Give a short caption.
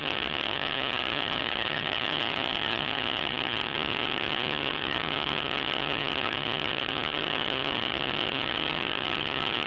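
PCMC 23 cm napkin folding machine running steadily, feeding a paper web off a large parent roll. It makes a loud, even, hissing mechanical noise with a faint steady whine.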